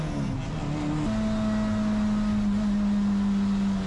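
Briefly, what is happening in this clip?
Toyota Vios race car's 1NZ four-cylinder engine, fitted with a new exhaust, running hard on track. Its pitch climbs through each gear and drops at every upshift.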